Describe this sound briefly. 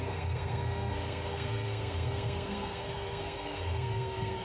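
Power inverter running under a load of several hundred watts.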